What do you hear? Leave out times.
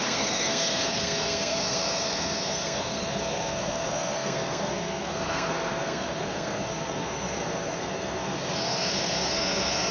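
CNC vertical machining center running a trial program: spindle and axis drives whirring, the sound shifting as the program steps.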